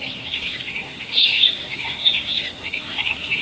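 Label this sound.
bird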